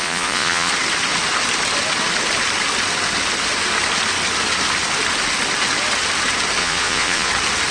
Fontaine square Louis XIII Paris
Place des Vosges - Paris
Square Louis XIII
6 April 2011, 13:55